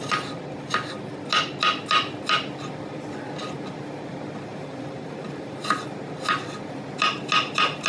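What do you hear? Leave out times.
Chef's knife cutting a peeled apple on a wooden cutting board: crisp knocks of the blade through the apple onto the board.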